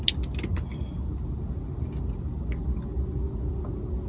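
Low steady hum of a car's interior, with a few faint clicks in the first second.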